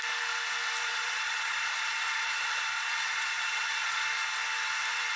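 A steady machine whine made of several held tones, with a few faint clicks. It cuts off at the end.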